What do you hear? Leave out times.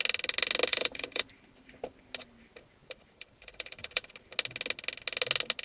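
Kitchen knife chopping peeled hard-boiled eggs on a wooden cutting board: rapid runs of knocks as the blade hits the board, with short pauses between the runs.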